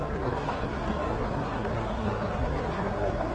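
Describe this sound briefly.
Airport moving walkway running, a steady low rumble from its moving tread, with a hard-shell wheeled suitcase rolling along on it.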